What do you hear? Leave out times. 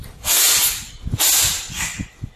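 Kittens and cats eating from shared bowls: an irregular patter of soft chewing and lapping noises.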